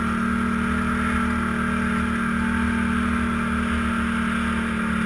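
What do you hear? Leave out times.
ATV engine running at a steady cruising speed while riding over a snowy trail.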